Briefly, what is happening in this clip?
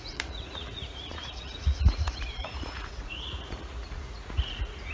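Outdoor ambience of small birds chirping and trilling on and off, over a low rumble of wind on the microphone.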